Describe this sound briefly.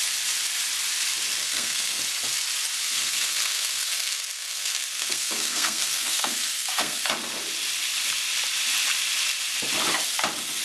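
Sliced onion and meat sizzling in a hot nonstick frying pan as they are stir-fried with wooden chopsticks. A steady frying hiss.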